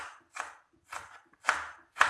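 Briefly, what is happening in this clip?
Large kitchen knife slicing a peeled raw potato on a plastic cutting board, each cut ending in a sharp tap on the board.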